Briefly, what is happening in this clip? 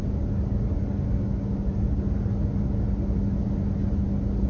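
Steady low rumble of a container ship under way, heard on board, with a constant droning hum from its engine and machinery.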